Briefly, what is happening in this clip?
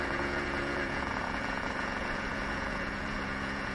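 Suzuki scooter's small engine running at a steady cruising speed, with wind and road noise over it.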